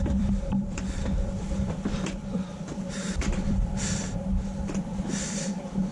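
A person breathing hard, winded from walking uphill at high altitude with no energy left: a hissing breath about every second or so, over a steady low hum and low rumbling thumps.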